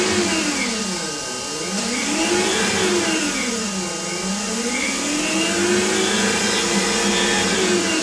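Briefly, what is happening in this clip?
Siemens electric drive motor and inverter in a converted BMW 840Ci whining steadily at low speed.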